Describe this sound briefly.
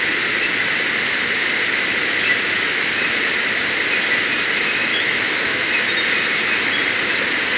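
Steady outdoor background hiss picked up by the nest camera's microphone, with a few faint, very short high chirps scattered through it.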